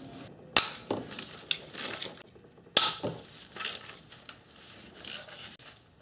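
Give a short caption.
Irregular clicks and metallic knocks of a socket wrench and extension working on the valve-cover bolts of a Toyota 1GR-FE V6 engine.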